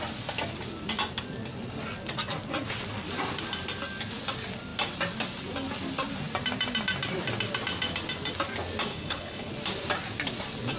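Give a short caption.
Metal teppanyaki spatulas chopping and scraping fried rice on a hot steel griddle: rapid runs of sharp steel-on-steel taps over a steady sizzle.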